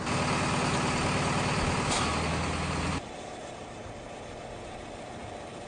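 Heavy construction machinery's engine running steadily, with one sharp knock about two seconds in. It cuts off abruptly about three seconds in, leaving a quieter steady hiss.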